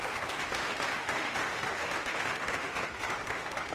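Audience applauding, a dense crackle of many hands clapping that thins out near the end.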